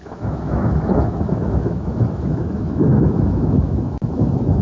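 A deep, noisy rumble like rolling thunder, fading in over the first half second and then holding steady, with a brief drop just past four seconds.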